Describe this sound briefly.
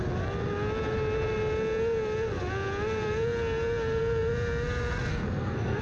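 Small dirt-track race car's engine heard from onboard, running at high revs down the straights.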